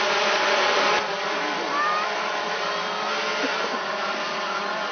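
DJI Phantom 2 quadcopter flying close by, its four propellers buzzing in a steady, many-toned whine. About a second in, the hiss above the whine drops away suddenly.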